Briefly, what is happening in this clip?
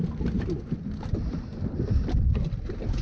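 Noise aboard a small fishing boat: an uneven low rumble of wind and water.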